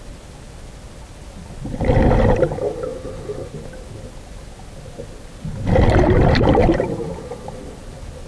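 Scuba regulator exhaust: a diver's exhaled breath bubbling out twice, each burst about a second long and some four seconds apart, the second one louder.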